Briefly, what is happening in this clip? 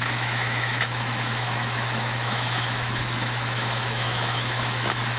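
Metal lathe running, its spinning chuck and motor giving a steady hum.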